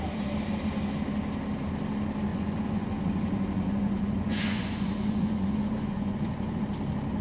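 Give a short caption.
Cabin sound of a 2011 NABI 40-SFW transit bus, its Cummins ISL9 diesel running at a steady speed with an even low hum.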